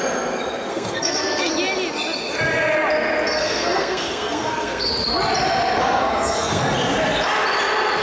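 Indoor futsal play in a large echoing sports hall: the ball thudding off feet and the floor, and many short, high-pitched squeaks of players' shoes on the court, with players' voices calling out.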